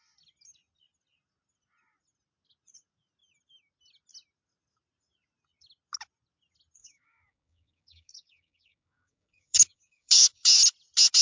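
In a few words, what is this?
black francolin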